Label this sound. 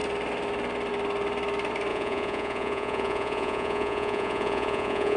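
machine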